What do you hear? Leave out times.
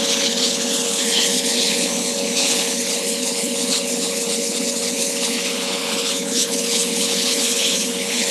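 Honda-engined Mi-T-M pressure washer running steadily, its engine hum under the hiss of the high-pressure water jet.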